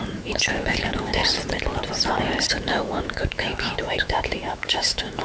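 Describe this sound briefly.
Whispered speech: a person reading a story aloud in a whisper.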